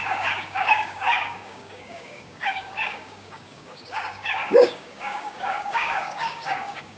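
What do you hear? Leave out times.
Several puppies yipping and barking in play, in many short bursts of high-pitched calls.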